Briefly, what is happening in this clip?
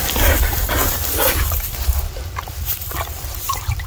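Belgian Malinois panting close by.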